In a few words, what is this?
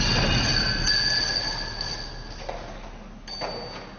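punching bag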